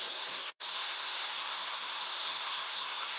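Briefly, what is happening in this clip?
Cordless drill running with an abrasive bit, sanding a knife's wooden handle: a steady motor whine with grinding noise.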